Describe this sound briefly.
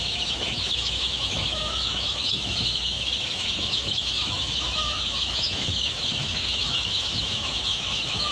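A large flock of young chicks peeping all at once: a dense, steady, high-pitched chorus.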